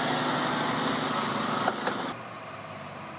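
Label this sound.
truck engine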